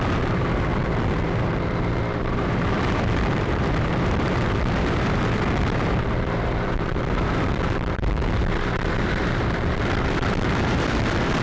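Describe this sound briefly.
Vehicle driving at highway speed, recorded from inside by a dashcam: loud, steady wind and road noise.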